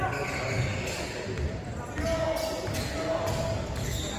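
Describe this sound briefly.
A basketball bouncing on the court amid players' and spectators' voices calling out, all echoing in a large sports hall.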